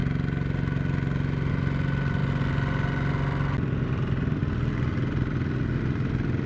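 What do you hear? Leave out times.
Single-cylinder diesel engines of two-wheel walking tractors (power tillers) running steadily while hauling loaded trailers, several machines at once.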